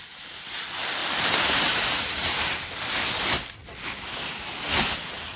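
Thin clear plastic bag rustling and crinkling as it is pulled off a vacuum-packed plush teddy bear, in uneven swells, loudest about a second in.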